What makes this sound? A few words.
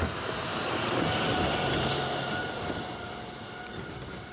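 vehicle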